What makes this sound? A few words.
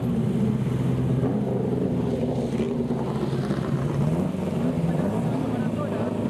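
car engine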